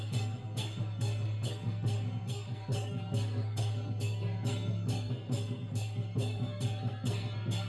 In a small temple, Binaural recordings, Sony PCM D100+ Soundman OKM II
Hsinchu County, Taiwan, 24 September 2017